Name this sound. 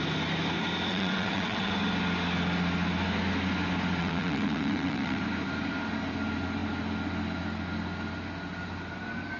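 truck engine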